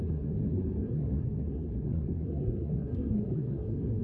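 Airbus A320 cabin noise in the climb after takeoff: the engines and rushing air heard from inside the cabin as a steady, loud, deep rumble.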